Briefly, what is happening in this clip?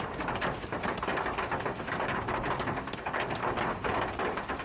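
Hailstorm with heavy rain: hailstones and rain pelting the road and parked cars in a dense, unbroken run of sharp hits.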